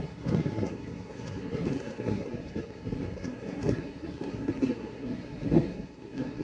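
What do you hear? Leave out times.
Indian Railways passenger coaches rolling past, wheels clattering over the rail joints with a continuous rumble.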